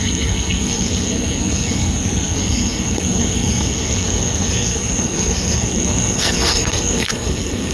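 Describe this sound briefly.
Crickets trilling in a steady, high, evenly pulsing chorus.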